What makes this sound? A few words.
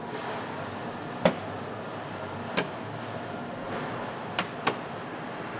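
assembly line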